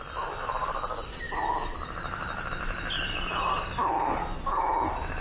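Frogs croaking: a series of short, trilled calls about a second apart that grow louder, the loudest three near the end, forming the opening of an ambient track built on frog sounds.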